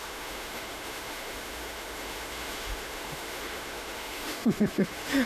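Steady rush of a shallow flowing stream.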